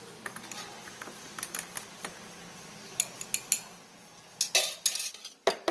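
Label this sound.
spoon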